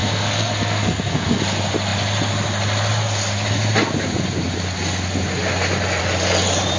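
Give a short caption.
Soviet ZIL truck's engine running under load as it tows a loaded flatbed trailer up a snow-covered rise, a steady low drone.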